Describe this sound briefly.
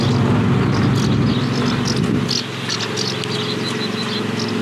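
Outdoor ambience.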